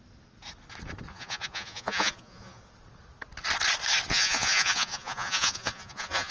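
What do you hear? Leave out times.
Handling noise picked up by a camera mounted on a model glider.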